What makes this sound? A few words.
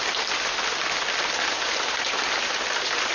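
rain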